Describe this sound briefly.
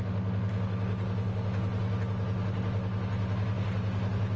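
Heavy diesel locomotive engine running steadily at low revs, a deep, even drone that does not change in pitch or loudness.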